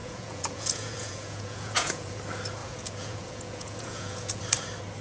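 A few scattered small clicks and taps as fingers handle a plastic screw-terminal connector and push a wire lead into one of its pin slots, over a steady low hum.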